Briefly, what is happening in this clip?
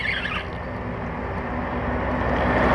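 Spinning reel being cranked against a fish snagged under a bush.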